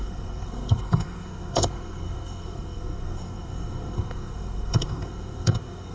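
Computer keyboard being typed on: a few scattered, separate keystrokes with pauses between them, over a low steady hum.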